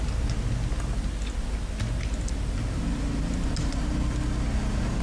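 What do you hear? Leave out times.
A few scattered sharp clicks from computer mouse and keyboard use over a steady low hum.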